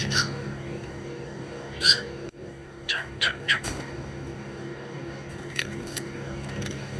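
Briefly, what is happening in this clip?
Baby cockatiel giving scattered short chirps.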